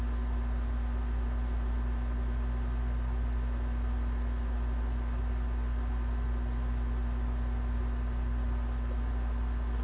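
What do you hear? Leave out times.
Steady machine hum in a room, a deep rumble with a few steady tones above it, unchanging throughout.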